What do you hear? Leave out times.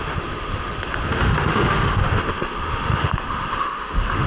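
Water sloshing and gurgling against the hulls of a Hobie Cat sailing catamaran under sail in light wind, with wind buffeting the microphone.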